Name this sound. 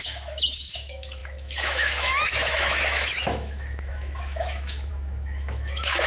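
monkey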